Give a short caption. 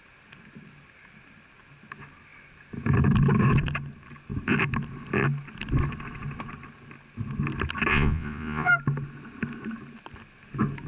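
Mountain bike rolling over a dirt trail, heard through the camera mounted on the bike: tyre rumble with frequent rattles and knocks over bumps.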